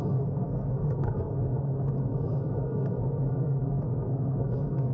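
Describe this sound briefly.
Steady, loud rumble of riding along a road at speed, with a few faint ticks.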